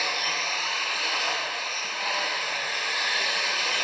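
Electric 1/10-scale RC touring cars racing on a carpet track: a steady whine of their motors mixed with tyre hiss.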